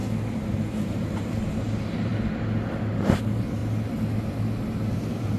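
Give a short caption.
Steady low mechanical hum under an even wash of noise.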